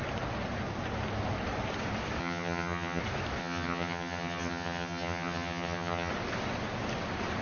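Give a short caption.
Heavy rain pouring steadily onto a paved sidewalk and parked cars: a dense, even hiss with scattered sharp ticks of individual drops.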